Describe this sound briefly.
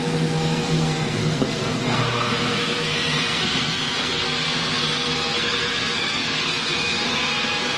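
Steady machinery hum with a constant drone and a slowly wavering higher tone.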